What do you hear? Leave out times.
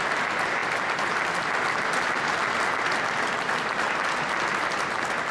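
Audience clapping steadily.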